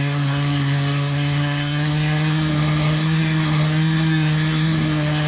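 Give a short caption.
Two-stroke chainsaw on an Alaskan chainsaw mill running near full throttle, ripping lengthwise through an ash log.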